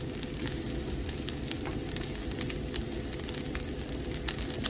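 Dumplings pan-frying in a nonstick frying pan: a steady sizzle with frequent sharp pops and spits.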